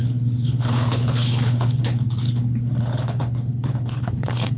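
A steady low hum with faint rustles and a few light clicks of hands handling a rubber axle boot and plastic suspension parts on an RC truck.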